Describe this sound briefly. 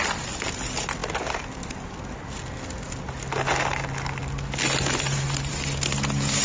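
Cat food bag being crinkled and handled.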